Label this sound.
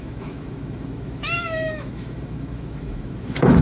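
kitten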